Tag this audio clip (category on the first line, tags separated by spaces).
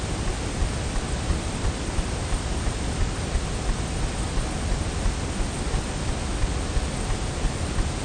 Soundscapes > Nature
H2n ambience valley ambiance forest combe 21410 France night nature thunder country-side Zoom XY Tascam rural Cote-dor field-recording Gergueil